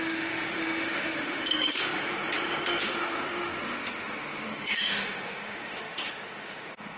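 Steel combination wrench clinking against a bolt and a metal fixture on a lathe chuck as the bolt is loosened: a few sharp metal clinks, the loudest about four and a half seconds in.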